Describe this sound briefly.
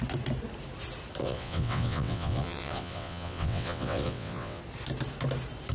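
Typing on a MacBook laptop keyboard: runs of quick key clicks in short bursts, with pauses between them.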